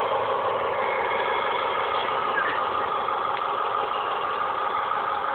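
Märklin gauge 1 model train running on metal garden track: a steady hum of its motor, gears and wheels, slowly getting quieter as the train moves away.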